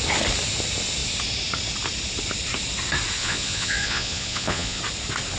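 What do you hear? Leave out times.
Outdoor ambience.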